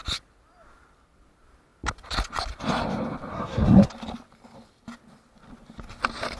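Rustling and knocking of an action camera being handled and jostled, ending in a loud low thump about three and a half seconds in.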